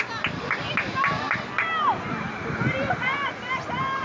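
A quick run of seven sharp claps, about four a second, lasting under two seconds. Then faint high voices call out from the field.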